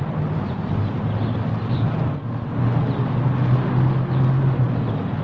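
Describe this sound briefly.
Street traffic noise: a steady rumble of vehicles.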